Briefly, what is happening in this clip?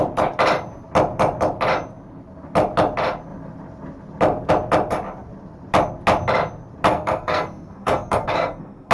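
Hand hammer forging a hot steel bar on an anvil.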